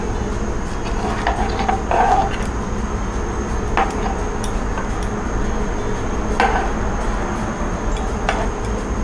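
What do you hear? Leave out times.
A steel spoon stirring thick dal and greens in an aluminium pot, with irregular clinks and scrapes against the metal sides over a steady low hum.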